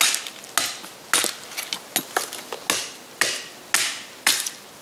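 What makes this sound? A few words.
wood chopping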